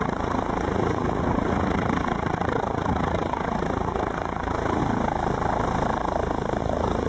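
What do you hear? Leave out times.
Eurocopter EC135 police helicopter's twin turbine engines and main rotor running at full power as it lifts off and hovers low, turning on the spot. The rotor noise is steady throughout, with a thin, high turbine whine above it.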